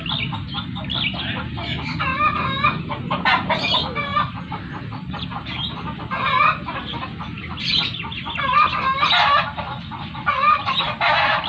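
Chickens clucking, a steady run of short high calls one after another, over a low steady background noise.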